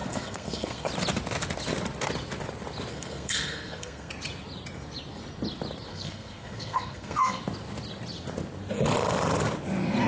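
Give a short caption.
Hoofbeats of a pony foal and a mare moving on a dirt corral, irregular and light.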